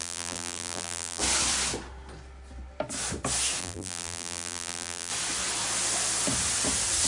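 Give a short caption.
Water hose spraying inside a boat's anchor locker, washing it out.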